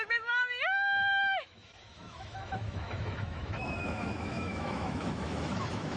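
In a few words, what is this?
roller coaster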